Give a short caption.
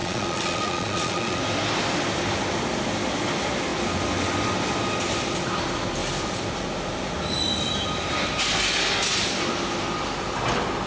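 Rebar cut-and-bend production line running: a steady machine hum with thin whining tones, and steel bars clattering on the roller conveyors.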